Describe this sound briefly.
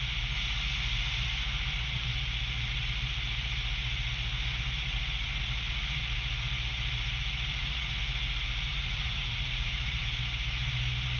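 Light single-engine propeller airplane's engine and propeller droning steadily in flight.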